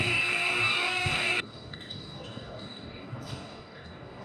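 Gym scoreboard buzzer sounding a loud, steady buzz that cuts off abruptly about one and a half seconds in, with a basketball bouncing on the hardwood court.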